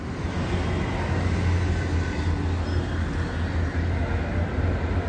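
Steady road traffic noise with a low engine rumble, no single event standing out.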